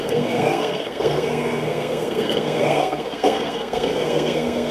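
Morey 12-inch vertical shaper running, its ram stroking up and down to cut an internal keyway. A steady machine hum that shifts in pitch with each stroke, repeating a little more than once a second.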